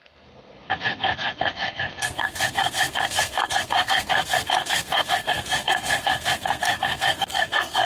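A cylindrical stone roller grinding chillies and spices into a wet paste on a flat stone slab (sil-batta), scraping in fast, even back-and-forth strokes. The grinding starts about half a second in.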